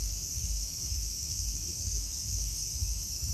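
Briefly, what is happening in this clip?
A steady, high-pitched chorus of insects that never breaks, over low, irregular rumbling from the phone being handled.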